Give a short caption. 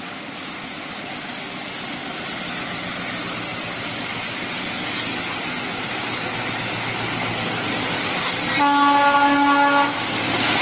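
ALCO diesel-electric freight locomotive approaching, its engine rumble growing steadily louder.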